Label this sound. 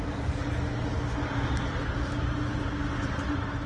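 background noise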